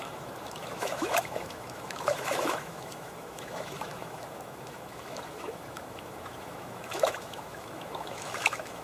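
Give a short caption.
Small waves lapping against a rocky lakeshore.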